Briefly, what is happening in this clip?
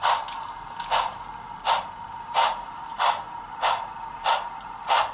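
Bachmann 2-8-0 model steam locomotive's onboard sound system playing steam chuffs through its small speaker as the model runs slowly.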